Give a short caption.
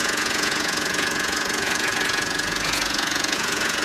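A steady mechanical drone with a high steady whine over it, starting suddenly, with two faint clicks.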